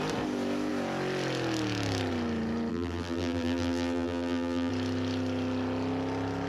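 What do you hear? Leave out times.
A steady engine-like drone, as for the toy tractor's engine.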